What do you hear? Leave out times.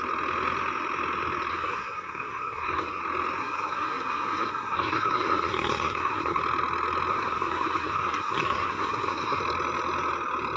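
Belarus tractor's diesel engine running under load as its front loader digs into and lifts heaps of straw and husk. The engine note swells and eases with the work.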